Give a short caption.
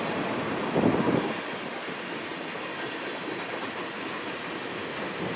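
Freight train's cars rolling past at close range: a steady rumble of steel wheels on rail with clickety-clack over the rail joints.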